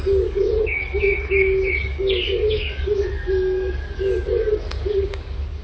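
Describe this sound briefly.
Dawn birdsong: a dove cooing over and over in short phrases of low notes.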